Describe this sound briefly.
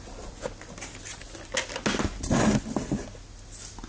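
Light clicks and clacks of a small clear plastic parts box being handled and set down on a table, with soft rustling of wire being handled.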